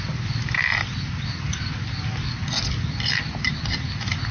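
A metal spoon clinking and tapping against a ceramic bowl while chili paste is spooned in: one louder ringing clink about a second in, then a run of small quick taps.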